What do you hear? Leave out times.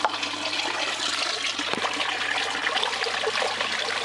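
Water running steadily across the mat of a DIY miller table, a gold-concentrate cleaning table.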